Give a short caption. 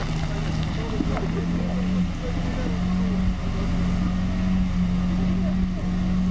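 An SUV engine working hard in deep mud: revs held high and steady.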